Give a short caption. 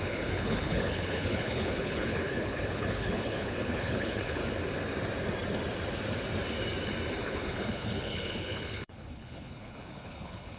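Rhaetian Railway narrow-gauge Bernina Express train, hauled by an Allegra electric multiple unit, rolling past with a steady rumble of wheels on rails.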